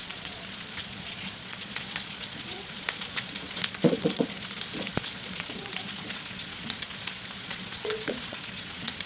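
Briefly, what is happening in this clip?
Sliced red onions sizzling as they fry in hot oil in a large metal karahi, with a metal spatula scraping and stirring them now and then.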